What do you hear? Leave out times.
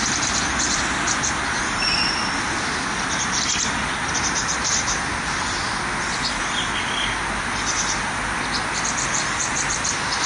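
Insects chirping in repeated short, high-pitched pulsed bursts over a steady outdoor background hum.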